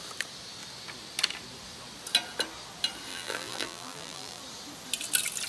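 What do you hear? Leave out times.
Liquid dripping and pouring into a metal camping pot.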